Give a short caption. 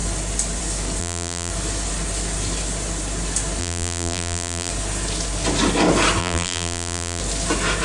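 Carving knife slicing through a braised veal roast and scraping against a wooden cutting board: a few short, scattered strokes over a faint steady hiss.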